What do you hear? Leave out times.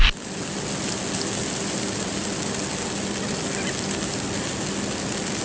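Steady rain hiss.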